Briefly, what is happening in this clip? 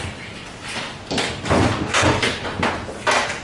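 A French-door refrigerator being opened and closed, with a string of knocks and rattles from its doors and shelves as things inside are handled.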